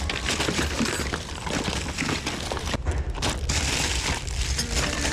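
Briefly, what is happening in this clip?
Plastic bags and cardboard boxes of merchandise rustling and crinkling as hands rummage through a bin of packaged items, with many quick crackles and light knocks.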